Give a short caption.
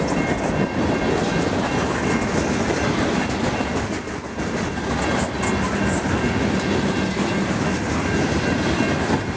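Freight cars of a long train rolling past close by: coil steel cars, gondolas and covered hoppers. Their wheels make a steady rumble and a clickety-clack over the rail joints.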